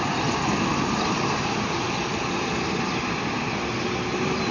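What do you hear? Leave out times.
Steady outdoor rumble of transit traffic: a Staten Island Railway train running through the yard.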